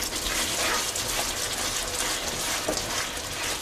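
Wooden spatula stirring thick tamarind and jaggery chutney as it simmers in a pan: a steady wet churning sound with faint scrapes.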